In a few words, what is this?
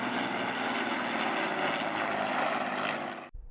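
jet engine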